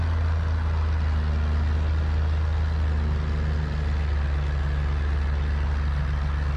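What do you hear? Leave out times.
Oliver tractor's engine pulling a weight-transfer sled under load at a steady slow pulling speed.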